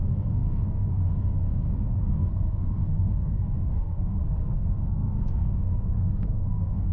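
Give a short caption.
Steady low rumble of a car driving along at speed, heard from inside the cabin: engine, tyre and wind noise.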